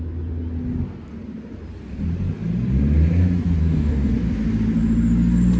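City street traffic: a motor vehicle's engine rises in pitch as it accelerates about two seconds in, then holds a loud, steady drone.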